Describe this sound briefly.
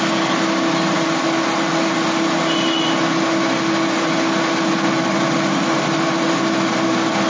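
Steady machine hum with a constant low tone.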